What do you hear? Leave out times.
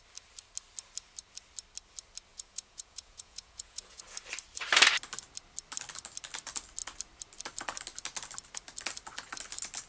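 Clock ticking steadily, with stretches of fast typing on a laptop keyboard. A few louder knocks stand out.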